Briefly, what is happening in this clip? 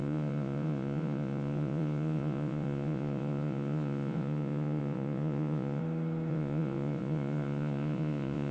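Boat's outboard motor running at a steady cruising speed while the boat is underway, holding one pitch throughout.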